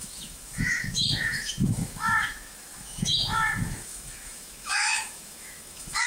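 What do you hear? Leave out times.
Crows cawing repeatedly: short calls in quick groups of two or three.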